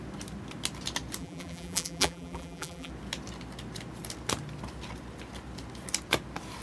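Trading cards being handled and flipped through: faint, irregular light clicks and snaps, a dozen or so.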